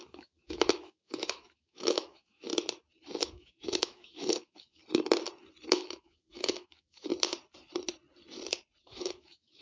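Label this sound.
clay chewing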